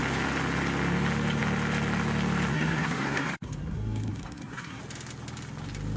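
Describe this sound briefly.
Pickup truck engine running under way with road and wind noise while towing another truck.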